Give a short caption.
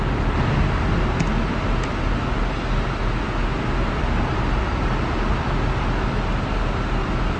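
Steady low rumbling background noise, like a running motor or traffic, with a few faint clicks.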